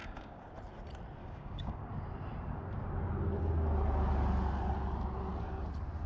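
A vehicle passing on the road, building from about one and a half seconds in and loudest a little past the middle, then easing off. A few sharp clicks at the very start.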